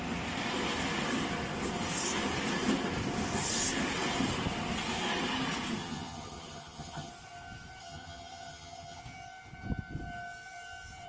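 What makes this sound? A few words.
crossing bell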